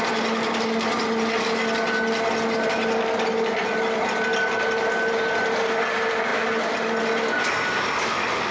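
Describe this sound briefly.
Aluminium grill-making machine running, its steel rollers drawing many thin aluminium strips through.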